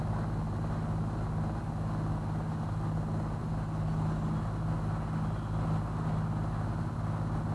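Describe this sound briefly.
A cabin cruiser's engine running steadily as the boat cruises slowly along a canal.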